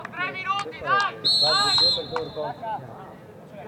Duino-Aurisina TS, Italien - Duino-Aurisina - End of local soccer game
Local soccer game (Campionale regionale dilettanti, promozione girone B) between Sistiana Duino Aurisina (hosts) and Domio (guests). The game started at 4pm. Domio wins 2:1, no goals during the recording.
[Sony PCM-D100 with Beyerdynamic MCE 82]